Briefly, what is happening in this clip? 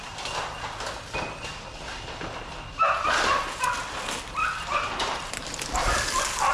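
Two hunting dogs baying in bursts of barks, the voice they give when working game.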